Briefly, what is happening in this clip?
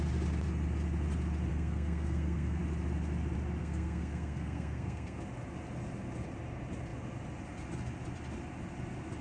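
1949 GMC truck's inline-six engine and drivetrain heard from inside the cab while driving, a steady low drone under road noise. It eases off for a stretch.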